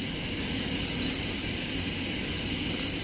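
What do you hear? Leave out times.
Steady machine noise with a few faint light clinks scattered through it.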